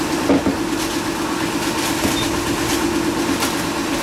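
Steady drone of a yacht's engine heard inside the cabin, with light rustles and small knocks of food packets being handled, the sharpest knock about half a second in.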